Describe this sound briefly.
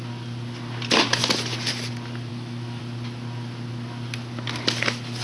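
A VHS tape case being handled and turned in the hand.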